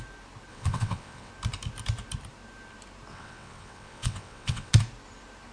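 Computer keyboard typing: short runs of keystrokes about a half and one and a half seconds in as an IP address is entered, then a few separate, louder clicks near the end.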